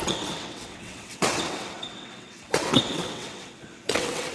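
Badminton rackets striking a shuttlecock back and forth in a rally: four sharp hits about a second and a half apart, each followed by a short echo.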